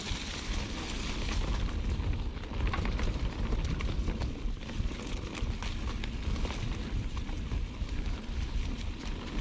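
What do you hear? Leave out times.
Mountain bike descending a dirt trail: steady wind rush on the microphone with the rumble of the tyres over the ground.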